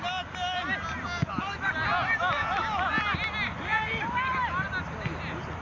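Several voices shouting and calling out over one another on a soccer field, many short raised calls overlapping, with one sharp thump about a second in.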